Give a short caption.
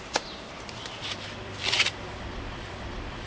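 Gardening gloves with rubber-coated palms being pulled onto the hands: fabric rustling, rubbing and small handling clicks.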